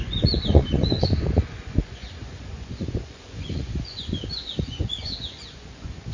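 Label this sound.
parakeet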